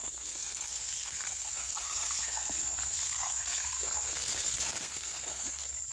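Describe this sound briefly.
Footsteps splashing and squelching through shallow swamp water and mud, with brush rustling as a person pushes through undergrowth, irregular steps throughout. Behind them runs a steady high-pitched drone of crickets or other insects.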